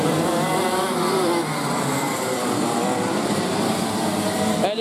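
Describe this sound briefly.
Several 125cc two-stroke racing kart engines revving, their pitch rising and falling over one another as the karts brake and accelerate through the corners.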